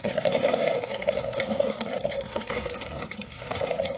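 Fresh cranberries poured from a bag into a container: a continuous rattle of many small berries falling and hitting, starting abruptly and stopping near the end.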